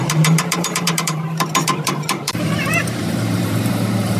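Rapid, even metal tapping, about eight strikes a second, from hammering at a truck differential's pinion, stopping about two and a half seconds in; a steady low hum runs underneath and carries on.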